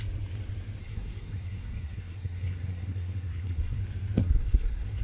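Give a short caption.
Wind buffeting a small handheld camera's microphone: a continuous low, uneven rumble.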